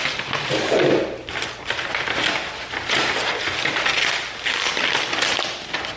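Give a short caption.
Continuous crackling and rustling of packaging being handled and torn open while a box of plants is unboxed, with dense small clicks and crinkles throughout.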